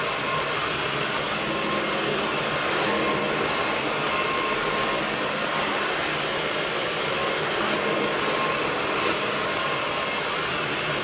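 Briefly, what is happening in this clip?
Ecovacs Deebot T8 Power robot vacuum running as it drives across a tiled floor: its suction fan and brushes give a steady whir with a faint, even whine.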